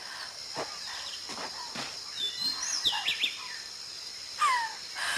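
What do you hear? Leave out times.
Outdoor tropical ambience: birds chirping and calling over a steady high hiss.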